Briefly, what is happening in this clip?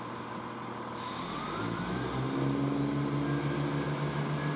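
Class 170 Turbostar diesel multiple unit pulling away.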